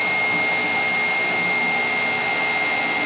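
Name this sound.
power drill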